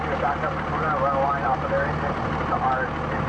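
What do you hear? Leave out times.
Fire engine running steadily with a low hum.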